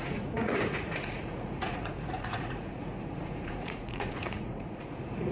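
A few sharp clicks and taps, the loudest about half a second in, from a compact powder case and makeup brush being handled.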